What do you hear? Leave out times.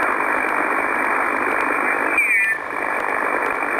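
Amateur HF transceiver receiving in upper-sideband mode on the 15-metre band, giving a steady, muffled hiss of band noise while the dial is tuned up the band.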